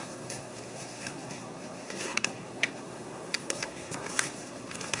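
A sheet of paper being folded and creased by hand: scattered crisp crinkles and rustles, with a faint low hum beneath.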